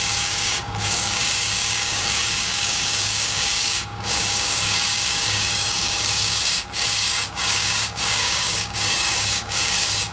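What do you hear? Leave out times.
CO2 laser cutting machine cutting 4 mm wood: a steady hiss over a low hum.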